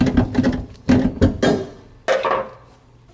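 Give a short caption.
Sheet-metal air-handler panels and trim being handled and fitted back on: rapid clattering, knocking and scraping of metal on metal in two long bouts, with a quieter pause between.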